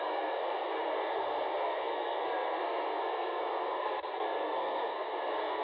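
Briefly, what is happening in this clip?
FM radio receiver hissing with open-squelch static while tuned to the SO-50 amateur satellite's downlink, with no voice getting through. The hiss dips slightly a couple of times.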